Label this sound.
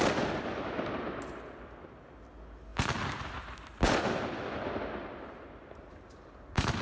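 fireworks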